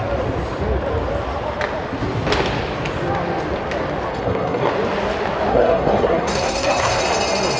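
On-ice hockey sound in an arena: skates on ice and a few sharp clacks of stick or puck, about two seconds in, half a second later, and again about five seconds in, over a background of voices.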